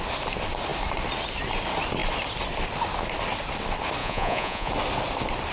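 Footsteps of a person walking on a paved lane, faint sharp steps roughly every half second, over a low steady rumble.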